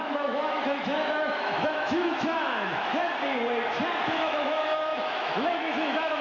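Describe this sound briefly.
Ring announcer's voice over the arena PA calling a fighter introduction in long, stretched, sliding syllables, over a cheering arena crowd.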